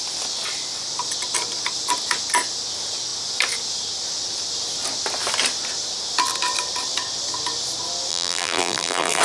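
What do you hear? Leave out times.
Screwdriver tip picking and prying at the steel inside lock rings of a U-joint held in a vise: a run of light metallic clicks and clinks.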